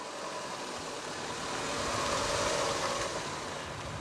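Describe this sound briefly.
Car driving on a snowy road.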